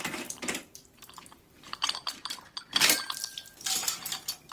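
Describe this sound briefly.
Rapid small metallic clicks and clinks of hands and tools working a leaking chrome sink drain trap under a washbasin.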